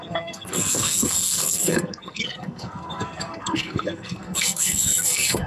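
Fishing reel giving line to a running fish: two buzzing runs of drag, each about a second long and stopping sharply, the first about half a second in and the second near the end.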